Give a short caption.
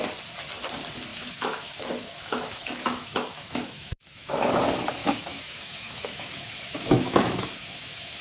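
Sliced onions, carrots and green beans sizzling in hot oil in a kadai, with a wooden spatula scraping and knocking against the pan as they are stirred.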